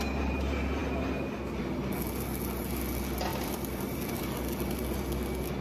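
Stick (arc) welding along the seam of a rolled steel LPG cylinder shell: a steady hissing, crackling arc over a low hum, with the hiss growing stronger about one and a half seconds in.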